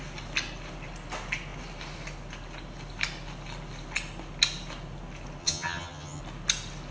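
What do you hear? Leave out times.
Mouth sounds of someone eating sauced seafood held in the hands: chewing, with about a dozen short, sharp wet smacks and clicks at irregular intervals. A steady low electrical hum runs underneath.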